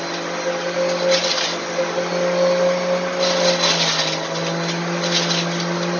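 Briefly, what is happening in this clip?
Electric centrifugal juicer running with a steady motor hum while grapes are fed down its chute, with a few brief rushes of hissy noise as they are shredded.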